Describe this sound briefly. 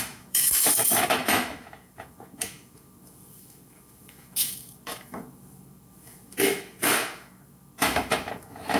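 Scattered clinks and knocks of a mini crockpot and its lid being handled and set down.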